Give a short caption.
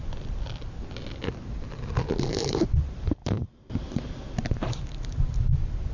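Stickers being pressed onto and peeled off a microphone right at its surface. The sound is crackly, tearing peels and scratching, broken by many sharp clicks and taps, with a low handling rumble.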